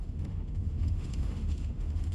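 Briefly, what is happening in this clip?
Vehicle driving on a gravel dirt road, heard from inside the cab: a steady low engine and road rumble with small rattles and knocks from the rough surface.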